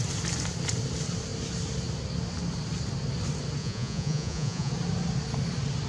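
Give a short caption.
Steady outdoor background: a low rumble and hum with a steady high buzz above it, and a few faint snaps or clicks.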